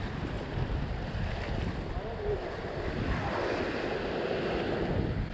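Ocean swell surging and washing over a rock ledge, with wind buffeting the microphone; a bigger wave sweeps over the rock about three seconds in.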